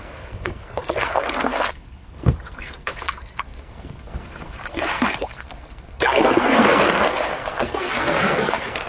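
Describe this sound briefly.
Hobie Outback kayak being paddled and pedalled through shallow marsh water: water sloshing and splashing around the hull in irregular swells, with scattered knocks and clunks from the paddle and hull.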